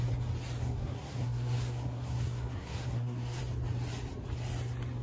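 Steady low hum over even outdoor background noise.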